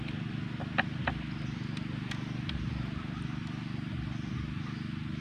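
Steady low rumble, with two sharp clicks about a second in.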